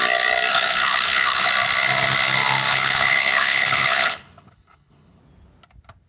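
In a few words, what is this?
impact driver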